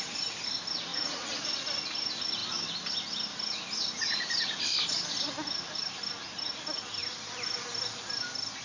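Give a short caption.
An insect chirps steadily in rapid, evenly spaced pulses, with scattered short chirps among them.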